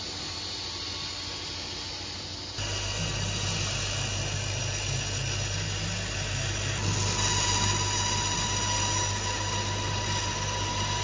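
Woodworking power tool running steadily, heard in short clips joined by abrupt cuts about two and a half and seven seconds in.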